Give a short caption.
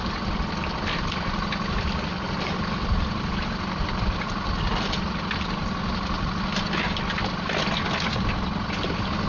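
Small fishing boat's engine running steadily at idle while a crab pot is hauled aboard, with a few short knocks from the pot and gear.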